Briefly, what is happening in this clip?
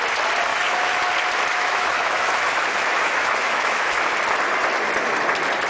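Audience applauding steadily.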